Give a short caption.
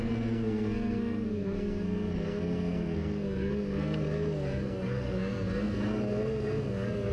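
Ski-Doo Summit snowmobile's two-stroke engine running under way across snow.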